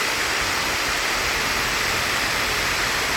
Sound effects > Objects / House appliances
WATRSpray-Samsung Galaxy Smartphone, MCU Water Hose, Mist Mode Nicholas Judy TDC
A water hose spraying in mist mode.